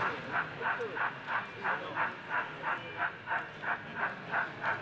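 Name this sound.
model locomotive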